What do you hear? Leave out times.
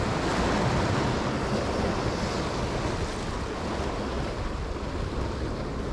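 Ocean surf washing and breaking against jetty rocks, with wind buffeting the microphone.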